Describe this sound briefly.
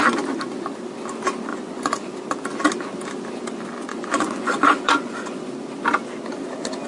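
Light clicks and taps of hands, wires and tools on a thin sheet-aluminium channel.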